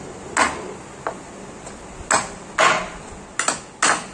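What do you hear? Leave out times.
A series of about a dozen sharp, briefly ringing knocks as a machete is struck to drive its blade into a small block of spalted sengon wood.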